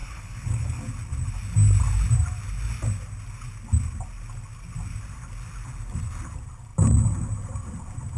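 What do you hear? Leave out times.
Outrigger canoe under paddle, heard from a camera on the hull: wind buffeting the microphone in an uneven low rumble over the hiss of water. A few sharp knocks cut through, the loudest late on.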